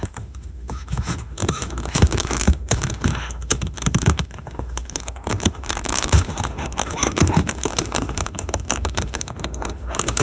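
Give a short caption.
Longhorn beetle stridulating inside a plastic bag: irregular runs of dry, scratchy clicks.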